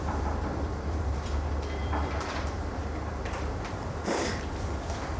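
Low steady hum with room noise, and one sharp knock about four seconds in, with a few fainter knocks around it.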